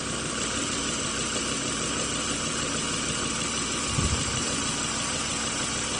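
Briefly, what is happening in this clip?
Volvo car engine idling steadily.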